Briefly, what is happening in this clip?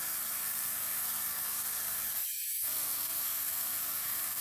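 Airbrush blowing a steady stream of compressed air across wet alcohol ink, a continuous even hiss that starts abruptly just before and never lets up.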